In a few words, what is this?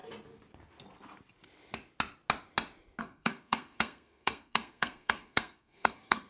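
hammer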